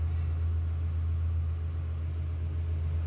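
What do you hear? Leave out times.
Steady, loud low-pitched drone of ship engine-room machinery, unchanging throughout.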